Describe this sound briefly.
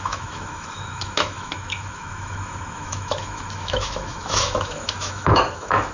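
A metal ladle clinking against a steel pot and a ceramic bowl as a milky liquid is ladled and stirred, with light sloshing.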